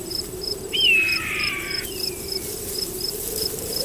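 Cricket chirping steadily in short, high, evenly spaced pulses, about three a second, over a low steady hum. About half a second in, a single pitched call falls in pitch over roughly a second.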